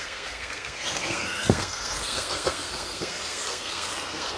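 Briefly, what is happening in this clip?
Electric RC stadium trucks racing on a dirt track: their motors give a high whine that rises and falls with the throttle.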